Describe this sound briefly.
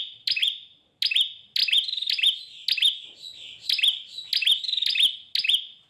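Ashy tailorbird (Orthotomus ruficeps) singing.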